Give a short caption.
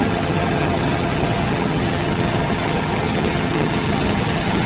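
Excavator's diesel engine idling steadily, a low hum with a faint steady whine on top.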